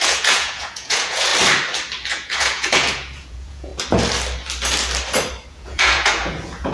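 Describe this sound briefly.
Handling noises: a plastic parts bag rustling and crinkling, with irregular knocks of items being handled on a wooden bench.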